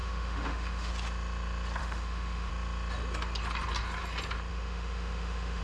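A steady mechanical hum, with intermittent scraping and knocking over it that is busiest about three and a half seconds in.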